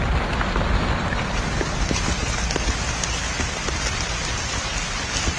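Steady rain falling on pond water and wet ground, with scattered sharp drop ticks through an even hiss.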